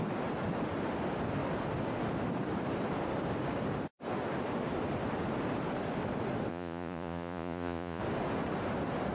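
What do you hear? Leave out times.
Waterfalls and whitewater rushing as one steady, even noise.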